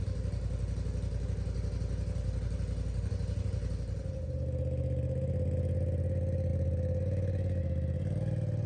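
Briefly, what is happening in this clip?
Polaris RZR Pro XP side-by-side's turbocharged twin-cylinder engine running steadily just after start-up.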